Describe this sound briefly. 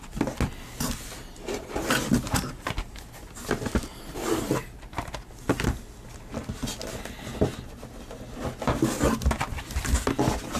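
A cardboard shipping case is opened by hand and the shrink-wrapped card boxes inside are lifted out and stacked: rustling, crinkling cardboard and plastic with many scattered knocks as the boxes are set down.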